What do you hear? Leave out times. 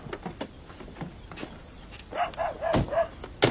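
Horses whinnying several times.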